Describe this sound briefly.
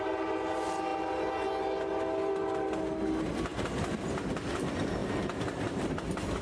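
Diesel freight locomotive air horn sounding the grade-crossing signal: two long blasts, one short and a final long one, growing louder as the train approaches.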